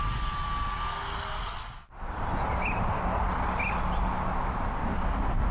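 The 50 mm electric ducted fan of a 3D-printed Avro Vulcan model jet in flight. At first it gives a thin whine, rising slightly in pitch. After a sudden break about two seconds in, it gives a steady rushing fan noise.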